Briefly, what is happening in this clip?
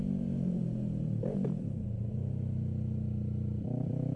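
Yamaha R3's 321 cc parallel-twin engine through an M4 Street Slayer exhaust with the baffle removed, revs rising and falling as the bike rides through bends.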